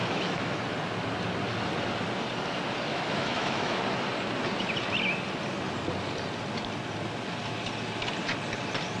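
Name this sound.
car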